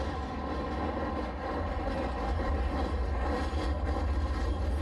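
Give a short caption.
Tosa Den Kotsu tram 910, a vintage ex-Lisbon tramcar, running past on street track.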